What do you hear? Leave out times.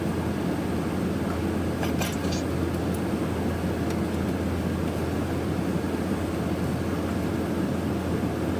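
Steady drone of cabin noise inside an Airbus A380 airliner, engines and airflow humming without change.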